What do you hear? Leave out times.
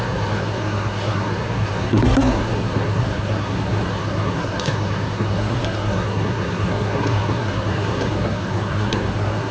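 Steady hum of commercial kitchen exhaust hood fans, with scattered knocks and clatters as containers are handled.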